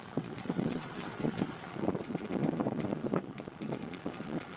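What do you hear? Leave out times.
A vehicle running steadily.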